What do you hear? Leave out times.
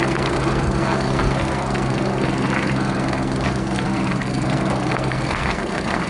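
Mountain bike rolling along a dirt forest trail.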